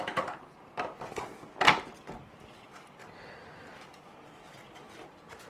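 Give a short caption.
Hard clicks and knocks of 3D-printed plastic parts and metal hardware being handled during assembly.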